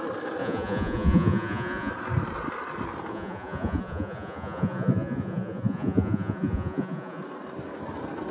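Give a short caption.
Traxxas TRX-4 1/10-scale RC crawler working over rock: its electric motor and geared drivetrain whir while the tyres scrape and the truck knocks against stone in many short thumps.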